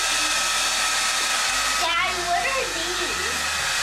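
Handheld blow dryer running steadily, blowing air onto a wet puppy's coat, a steady whoosh with a faint whine in it. A brief pitched sound rises over it about two seconds in.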